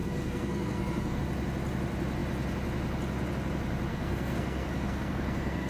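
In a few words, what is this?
engine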